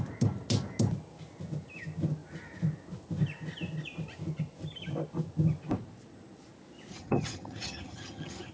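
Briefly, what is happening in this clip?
Whole roasted spices, star anise among them, being pounded with a stone pestle in a granite mortar: quick knocks of stone on stone in two spells.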